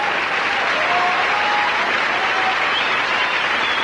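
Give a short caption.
Studio audience applauding steadily, with a few cheers and voices calling out over the clapping.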